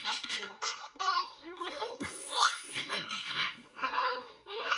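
A toddler laughing in repeated bursts of giggles and squeals, with a man laughing along.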